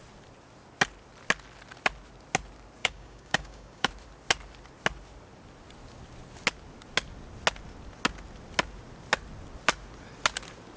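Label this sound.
hatchet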